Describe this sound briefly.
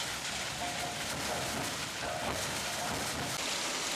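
Crushed iron ore pouring off a conveyor belt into a steel hopper with the conveyor running: a loud, steady, rain-like rushing clatter.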